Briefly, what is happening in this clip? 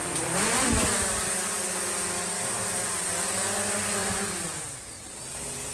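Small quadcopter drone's propellers and motors buzzing close by in a steady multi-tone whine.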